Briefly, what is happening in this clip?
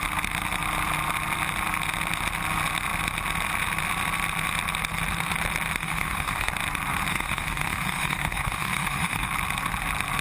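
Racing go-kart engine running hard, heard from on board the kart, steady and loud with its pitch wavering a little as the kart speeds up and slows through the corners.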